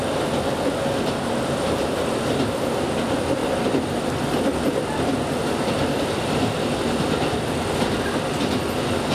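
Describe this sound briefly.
KiHa 125 diesel railcar running at speed, heard from inside the passenger cabin: a steady low engine and running noise, with occasional clacks of the wheels over rail joints.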